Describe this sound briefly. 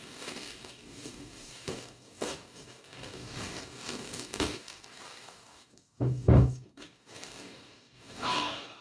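Clear plastic wrap crinkling and tearing as it is peeled off a cardboard box.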